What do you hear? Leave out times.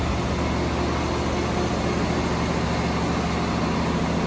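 Tri-Rail diesel-electric locomotive idling at the platform, a steady low engine hum whose pitch shifts slightly now and then.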